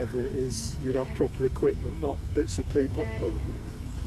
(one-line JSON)
{"title": "Jacksons Ln, Scarborough, UK - Gold Cup 2020 ...", "date": "2020-09-11 15:07:00", "description": "Gold Cup 2020 ... 600 odd and 600 evens qualifying ... Memorial Out ... dpa 4060 to Zoom H5 ...", "latitude": "54.27", "longitude": "-0.41", "altitude": "144", "timezone": "Europe/London"}